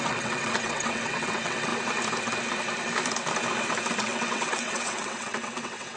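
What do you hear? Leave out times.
Electric meat grinder running steadily, its motor humming with a whine, while small rubber bouncing balls click and rattle against the steel hopper and turning auger as they are ground.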